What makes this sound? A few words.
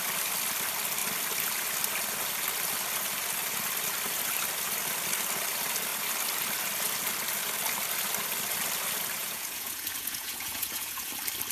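stream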